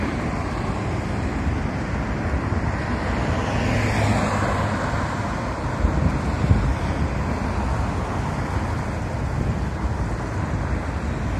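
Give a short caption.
Road traffic noise with a low rumble and wind buffeting the microphone.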